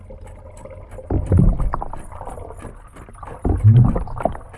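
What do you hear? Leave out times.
Underwater hydrophone recording.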